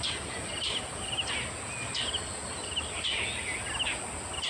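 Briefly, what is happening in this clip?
Outdoor rural ambience.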